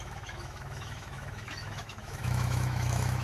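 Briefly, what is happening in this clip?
Mahindra tractor's diesel engine running steadily under load as it pulls a cultivator.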